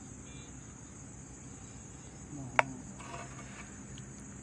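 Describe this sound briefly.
A steady high insect chorus of chirring crickets runs throughout, with sharp metal clinks now and then as a steel ladle knocks against a steel pot and plate while serving curry.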